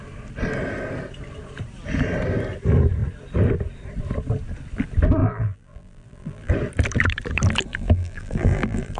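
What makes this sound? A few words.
water splashing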